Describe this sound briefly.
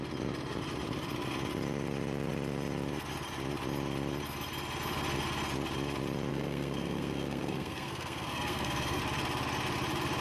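Woodland Mills HM126 portable bandsaw mill cutting a poplar log: its gas engine runs steadily under load while the band blade saws through the wood.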